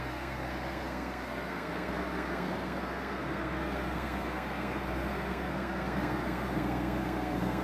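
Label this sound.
skid steer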